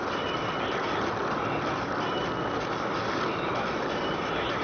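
Steady engine and tyre noise heard inside the cabin of a car driving along a road. A few short high-pitched tones come and go over it.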